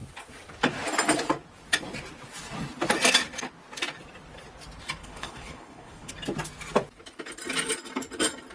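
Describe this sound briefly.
Knocks and clicks of a wooden board and aluminium jig clamps being positioned and tightened on a table saw's sliding table.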